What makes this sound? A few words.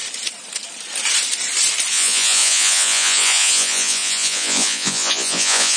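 leaves rustling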